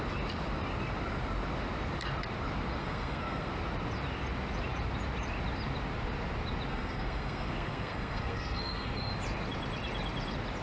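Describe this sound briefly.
Steady rush of flowing river water through a riffle, mixed with wind buffeting the microphone.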